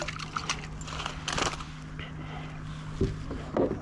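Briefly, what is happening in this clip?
Water splashing as a hooked crappie is pulled up out of the water beside a kayak.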